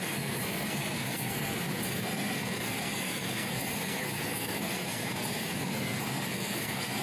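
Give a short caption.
Double-stack container freight wagons rolling past close by: a steady rumble and clatter of steel wheels on the rails.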